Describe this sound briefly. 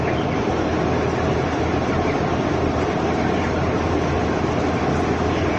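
Steady drone of a controlled broiler shed's ventilation fans, with scattered short cheeps from the 22-day-old broiler chickens dotted over it.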